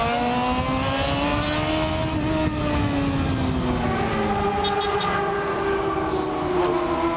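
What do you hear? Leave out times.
Yamaha FZ6 inline-four engine accelerating hard through the gears, its pitch rising and falling several times.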